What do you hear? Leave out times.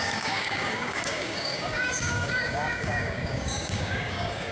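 A basketball bouncing on a hardwood gym floor during live play, with many voices of players and spectators calling and talking over one another, echoing in a large gym.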